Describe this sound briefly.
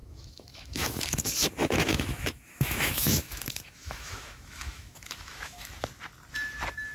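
Horses grazing at close range: many small crunches and clicks of grass being cropped and hooves on turf.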